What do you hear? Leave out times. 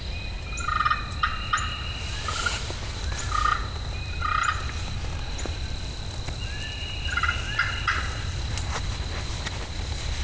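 Osceola wild turkeys gobbling again and again, many short rattling gobbles in quick succession.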